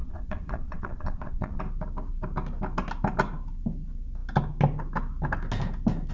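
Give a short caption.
Scattered clicks, taps and knocks of plastic and metal parts as an outlet extension box base is fitted over a wall receptacle and worked with a screwdriver.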